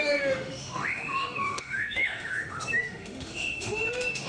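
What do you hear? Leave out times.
Many caged white-rumped shamas (murai batu) singing against each other, a dense mix of chirps and whistles.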